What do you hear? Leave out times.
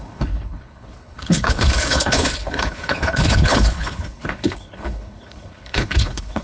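Lawn-mowing gear being handled and shifted in a vehicle's cargo area under the open liftgate.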